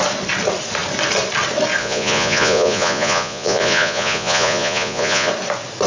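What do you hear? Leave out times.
A slotted metal spatula scrapes and knocks against a metal karahi as spice masala is stirred and fried, over a light sizzle. There are irregular scrapes throughout.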